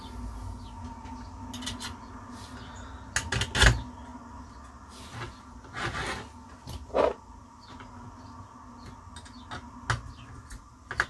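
Light clicks and taps of small metal parts being handled as the Garrard 86SB turntable's rebuilt motor housing is fitted with its locking screws, with one sharper knock about three and a half seconds in.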